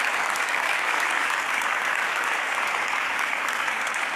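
A small seated audience applauding, with steady, dense hand clapping throughout.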